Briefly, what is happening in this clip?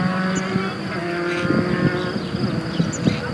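A motor vehicle engine passing.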